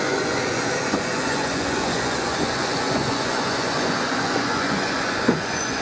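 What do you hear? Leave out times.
SECR H class 0-4-4 tank engine No. 263 pulling away under steam.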